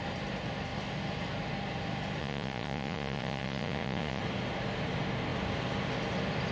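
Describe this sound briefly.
Electric locomotive hauling a freight train of tank wagons as it approaches.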